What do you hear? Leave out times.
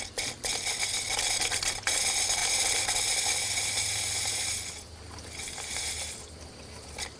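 Air and water sputtering and hissing out of a GrowoniX GX600 reverse osmosis unit's drain tubing as trapped air is purged while the filter housings fill at half water pressure.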